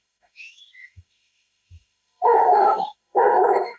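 A dog barking twice in quick succession a little past halfway through, each bark drawn out and loud.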